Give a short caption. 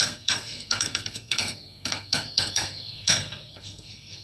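A small metal spoon stirring thick hand-feeding formula in a small bowl.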